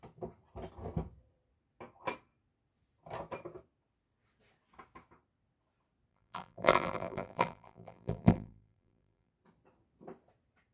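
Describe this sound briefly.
Kitchen clatter: things being handled, knocked and set down at the counter in several irregular bursts.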